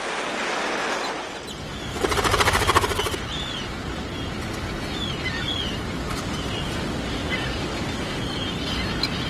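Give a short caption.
Tern colony calling: many short, high, arched calls overlapping throughout over a steady rushing background.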